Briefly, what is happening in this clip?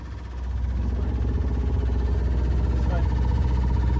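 Small motorboat under way.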